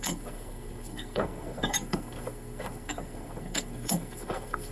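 Sharp metallic clicks and clinks, about ten at uneven intervals, as a chuck key is worked in a three-jaw lathe chuck to close the jaws on a bar of 4140 pre-hard steel round stock. A faint steady hum runs underneath.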